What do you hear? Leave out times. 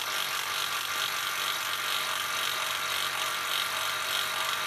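A power tool or small engine runs steadily at one pitch.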